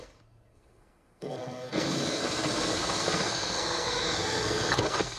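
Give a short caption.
Makita cordless drill spinning a 3/4-inch Bosch hole saw through the sheet-metal wall of an RV refrigerator roof vent.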